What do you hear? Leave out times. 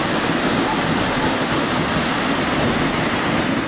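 Waterfall pouring.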